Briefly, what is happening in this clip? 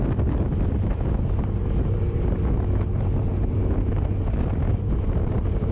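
Motorcycle engine pulling hard through the gears.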